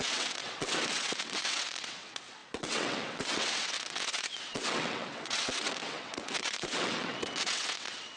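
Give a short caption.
Aerial fireworks display: fireworks shells launching and bursting in quick succession, with dense crackling between the bangs.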